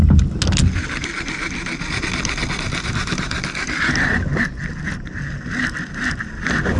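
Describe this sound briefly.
A baitcasting reel being cranked.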